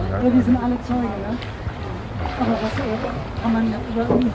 Strandbad Süd, Düsseldorf, Deutschland - Düsseldorf, Unterbacher See, surf station
At the lake side on a sunny summer day. The sounds of people talking about a stolen bicycle, plus wind, seagulls and surfer on the lake.
soundmap nrw - social ambiences and topographic field recordings
Dusseldorf, Germany, 11 August 2013, 16:30